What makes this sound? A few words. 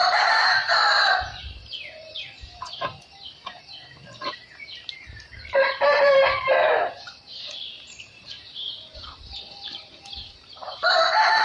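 rooster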